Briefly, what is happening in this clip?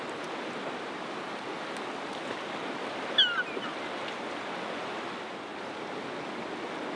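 A fast-flowing river rushing steadily over its stony bed.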